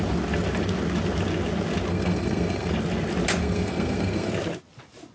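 Electric kettle running as it heats toward the boil: a steady rumble with a low hum, and one sharp click about three and a half seconds in. The sound stops abruptly about four and a half seconds in.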